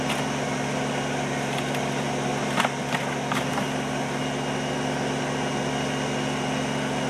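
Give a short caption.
Kubota compact tractor's diesel engine running steadily while its backhoe bucket tears apart old wooden timbers. A few sharp cracks and splintering of wood.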